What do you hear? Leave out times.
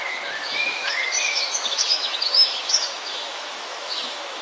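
A Class 465 Networker electric multiple unit approaching, its traction equipment whining in several steady tones.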